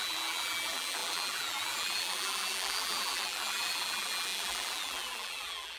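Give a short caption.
Electric drill with a paddle mixer stirring wet shredded paper and cardboard into briquette pulp in a plastic bucket: a steady motor whine whose pitch dips and rises repeatedly.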